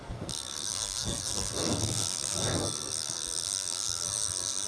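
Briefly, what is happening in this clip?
Fly reel's click-pawl drag: a few separate clicks.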